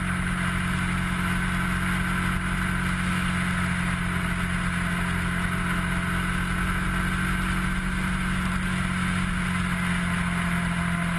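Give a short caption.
Kawasaki ER-6f motorcycle's parallel-twin engine running at a steady cruise, over a constant rush of wind.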